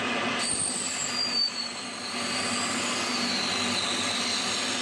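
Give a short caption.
CNC milling machine's end mill cutting a pocket in a cast iron block: steady spindle and cutting noise.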